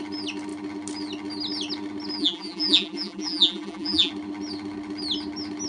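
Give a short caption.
Baby chicks peeping.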